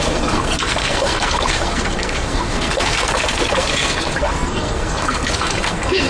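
Manioc (cassava) liquid trickling and dripping from a woven basketry sieve into a basin of the same milky liquid as wet grated pulp is kneaded and squeezed by hand, with small irregular splashes throughout.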